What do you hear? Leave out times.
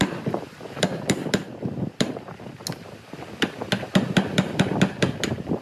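Hand tools working on wood.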